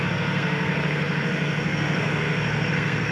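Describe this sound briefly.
Kubota L4018 tractor's diesel engine running steadily under way, heard from the driver's seat.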